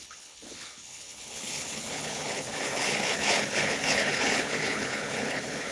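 Small firework fountain (volcano) burning, spraying sparks with a grainy hiss that builds up about one and a half seconds in and eases off near the end. A couple of short clicks come before it.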